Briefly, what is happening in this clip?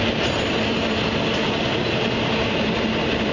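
Intermodal freight train, its flatcars loaded with highway trailers and containers, rolling steadily past: a continuous rumble and rattle of wheels on the rails that holds an even level throughout.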